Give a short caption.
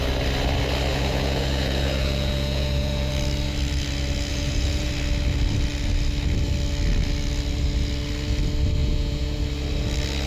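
Align T-Rex 700E electric RC helicopter in flight: the whine of its 12-cell electric motor and drivetrain over the whoosh of the spinning rotor blades.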